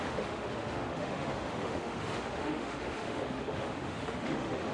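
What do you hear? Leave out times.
Enclosed autorack railcars of a freight train rolling past close by: a steady rumble of steel wheels on rail, with a continual clickety-clack of wheels over the rail joints.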